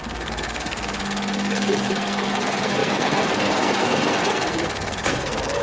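Front-loading washing machine running, its motor turning the drum with a steady mechanical hum that fades in at the start.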